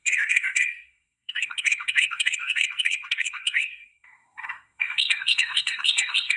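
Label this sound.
bulbul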